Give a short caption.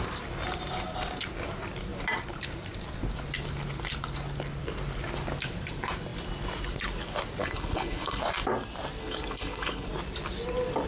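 Close-miked eating with the hands: chewing and mouth sounds, dotted with frequent sharp clicks and crunches as large fried prawns are torn apart and bitten.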